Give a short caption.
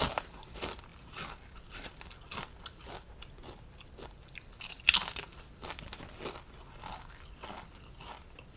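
Lay's potato chips being bitten and chewed close to the microphone.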